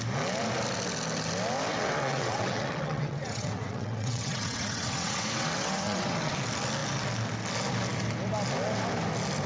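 Demolition derby cars' engines running and revving, their pitch rising and falling again and again over a steady low drone.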